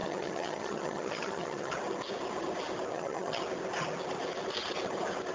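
Potato-chip pouch packing machine running: a continuous mechanical clatter with clicks every second or so.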